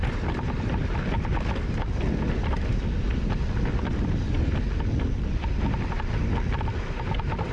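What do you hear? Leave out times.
Mountain bike descending a rough dirt trail.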